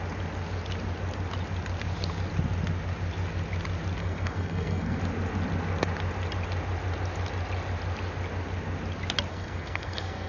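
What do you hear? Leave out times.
Rain falling.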